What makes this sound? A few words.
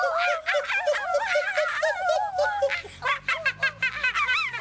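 children laughing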